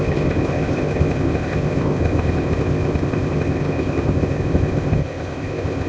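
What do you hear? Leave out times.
Top-loading agitator washing machine running.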